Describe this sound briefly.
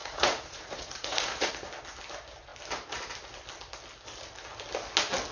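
Packaging crinkling and rustling as a mail-order package is opened and unwrapped by hand, in irregular bursts.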